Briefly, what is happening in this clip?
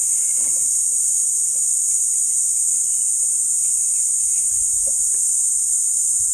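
Steady high-pitched insect drone.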